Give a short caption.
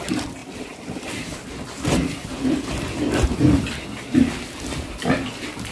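Young pigs, about two months old, grunting as they feed at a trough.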